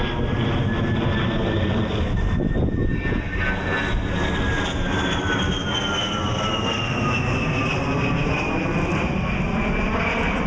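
Jet aircraft flying past, a steady engine roar with a whine that slides slowly down in pitch as it goes by.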